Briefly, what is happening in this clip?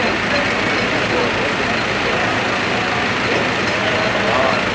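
Busy wholesale produce market ambience: a steady din of vehicle noise and scattered background voices.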